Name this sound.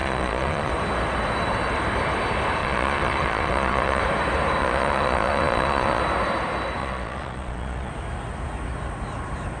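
jet airliner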